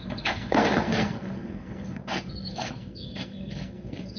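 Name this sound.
tennis ball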